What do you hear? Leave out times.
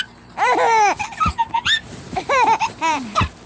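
Baby laughing in repeated high-pitched bursts, with a couple of sharp taps in between.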